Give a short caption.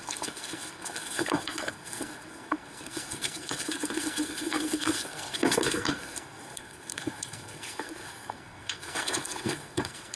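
Hand work on metal parts: scattered clicks and knocks of tools and parts being handled.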